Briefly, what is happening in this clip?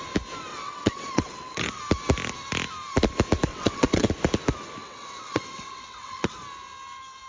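Aerial fireworks firing in quick succession: a dense string of sharp cracks and bangs from crackling tails and bursts, with a high whistle coming and going.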